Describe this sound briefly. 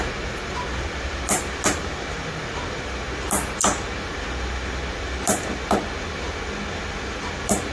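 Small tactile push buttons on a breadboard button module clicking as they are pressed and released.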